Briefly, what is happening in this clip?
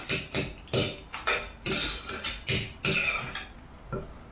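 Knife and fork clinking and scraping on a dinner plate while cutting and eating a meal: irregular clicks and scrapes, some ringing briefly, in clusters with short pauses.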